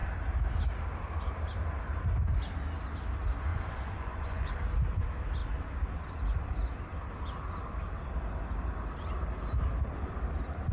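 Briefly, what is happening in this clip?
Steady, high-pitched chorus of insects chirping at dawn in a rural field. Low gusts of wind buffet the microphone and are the loudest sound.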